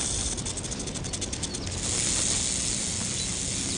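Rattlesnake rattling: a fast run of dry high clicks that turns about two seconds in into a steady high buzz.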